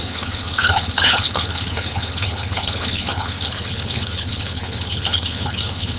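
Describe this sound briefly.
Ground chili paste sizzling in hot oil in a steel wok: a steady frying hiss.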